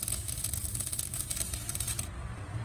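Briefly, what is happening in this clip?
Stick (arc) welding over a crack in a truck chassis rail: the electrode's arc crackles and hisses steadily.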